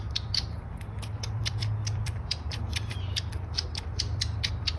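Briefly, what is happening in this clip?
Baby grey squirrel suckling from a feeding syringe's nipple.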